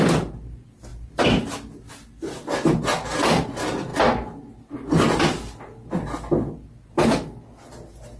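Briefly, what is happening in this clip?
Sheet-metal hood panels of a 1926 Ford Model T being fitted and closed: a series of clanks and rattles, about seven sharp ones, with quieter scraping and handling between.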